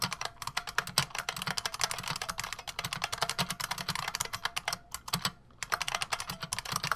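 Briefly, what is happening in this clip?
Fast continuous typing on an IBM Model M keyboard (model 1391401, about 1988), its buckling-spring keys clicking rapidly.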